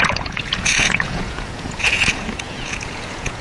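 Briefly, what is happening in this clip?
Water rushing and splashing against a kiteboard riding over choppy sea, with sharp slaps as it hits the chop. The first stretch holds only scattered slaps.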